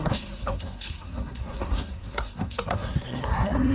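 Galloway bulls' hooves clattering and knocking on a wooden trailer ramp as they come off it, then about three seconds in one of the bulls starts a long moo that rises in pitch.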